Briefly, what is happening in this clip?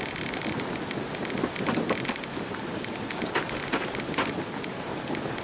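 Jeep Cherokee XJ driving along a rough dirt track.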